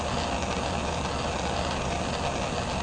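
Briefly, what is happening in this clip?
Hand-held propane torch burning with a steady hiss as its flame is held against the can.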